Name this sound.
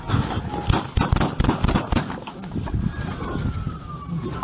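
siren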